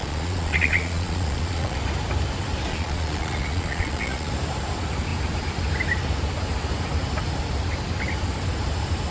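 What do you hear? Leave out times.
Forest ambience.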